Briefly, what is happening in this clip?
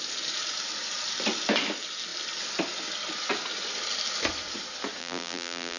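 Water running from a kitchen faucet into a sink, with many sharp clicks and knocks of hard things in the sink.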